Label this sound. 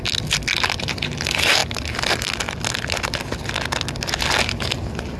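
foil wrapper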